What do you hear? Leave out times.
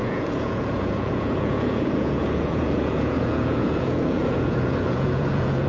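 Motorcycle engine running under way, its note stepping up and down a few times as the rider changes gear, with a steady rush of wind over the handlebar-mounted microphone.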